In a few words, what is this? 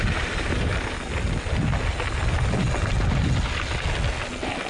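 wind noise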